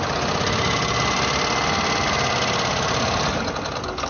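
Small gasoline generator engine running steadily at low speed. The owner traces the low speed and low output to a rusted, faulty governor spring. The sound drops a little in level near the end.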